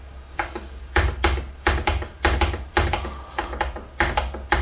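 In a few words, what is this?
buttons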